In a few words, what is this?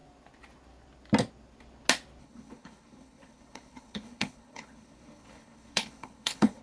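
disassembly clicks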